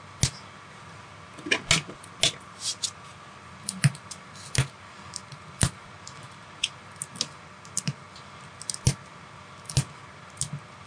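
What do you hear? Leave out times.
Small plastic building bricks being snapped together and handled by hand.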